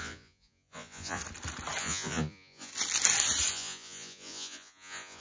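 Plastic packaging crinkling as vacuum cleaner wands are unwrapped and handled. It starts about half a second in and is loudest around two and a half seconds in.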